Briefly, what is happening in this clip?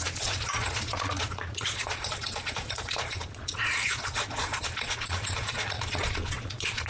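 Eating sounds.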